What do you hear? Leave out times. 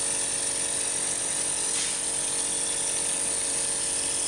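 2B mortar spraying machine running steadily: a constant machine drone with several held tones under a dense hiss of compressed air and mortar leaving the spray gun as it is sprayed onto a brick wall.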